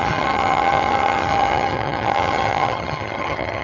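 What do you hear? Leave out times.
Electric bike motor whining under way, its pitch rising and falling as speed changes, over irregular knocks and rumbles from the bike bouncing across rough grass.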